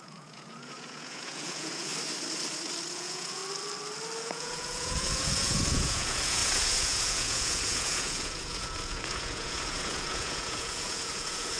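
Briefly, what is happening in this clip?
Electric mountainboard's two brushless motors and belt drive whining.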